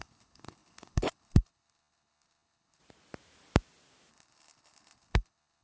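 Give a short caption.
Close rustling.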